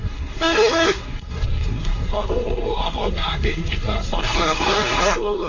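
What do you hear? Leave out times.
A vehicle's engine and road rumble heard from inside the cabin, running steadily in slow traffic.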